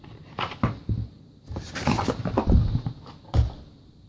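Hands handling a small cardboard box and its contents, a charger cable and wall charger: a string of light knocks, clicks and rustles over about three seconds as things are lifted out and set down on a soft surface.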